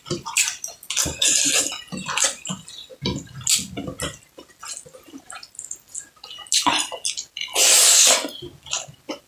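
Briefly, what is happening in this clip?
Close-up chewing of grilled chicken and rice.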